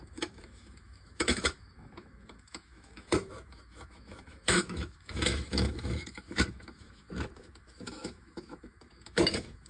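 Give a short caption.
Irregular clicks, taps and clinks of hand tools and die-cast metal toy tractor parts being handled and worked apart during disassembly.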